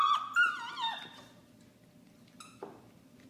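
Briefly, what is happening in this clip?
Seven-week-old chocolate Labrador puppies whining and yelping in high, downward-sliding cries during rough play.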